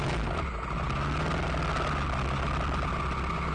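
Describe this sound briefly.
2000 Suzuki SV650's 645 cc V-twin engine idling steadily.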